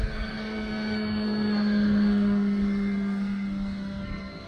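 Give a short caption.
Electric brushless motor and propeller of an E-flite Carbon-Z Cessna 150T RC plane flying past.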